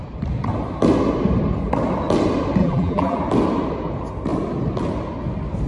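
Squash ball being struck repeatedly by a racket and smacking off the court wall: a run of sharp hits every half second to a second, echoing in the enclosed court.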